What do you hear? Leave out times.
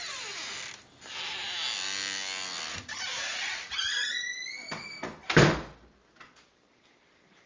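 A door squeaking on its hinges as it swings, in long falling and rising squeals.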